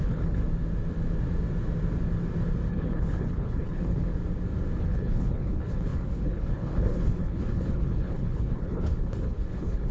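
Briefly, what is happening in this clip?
Cabin sound of a 2014 Audi A3's 1.4 TFSI turbocharged four-cylinder engine pulling at full throttle at high speed.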